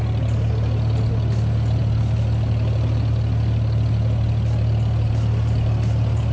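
A motorised abra's diesel engine running steadily under way, a loud, even low drone heard from on board the boat.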